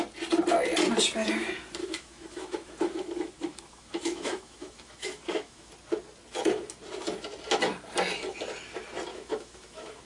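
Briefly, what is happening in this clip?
Small craft scissors snipping around a thin plastic soda bottle: a long run of irregular, crisp snips, with the plastic crackling as the bottle is turned in the hands.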